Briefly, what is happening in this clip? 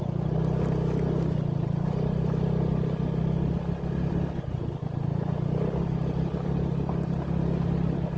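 Motor engine running steadily, its note swelling and easing now and then.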